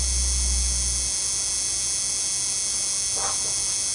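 Low electrical hum over a steady faint hiss of background noise; the hum cuts off about a second in, and a faint brief sound comes near the end.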